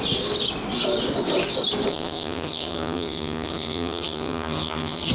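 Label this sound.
bird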